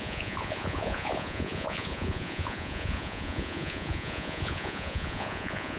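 A dog wading through shallow water, with the water sloshing and scattered small splashes as it moves.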